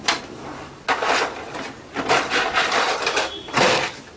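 Canon inkjet printer's mechanism clicking and clattering: a sharp click just after the start, then several short rattling bursts.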